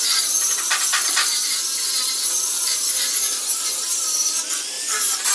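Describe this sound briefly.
Metalworking tool noise: a steady high-pitched hiss of metal being cut or ground.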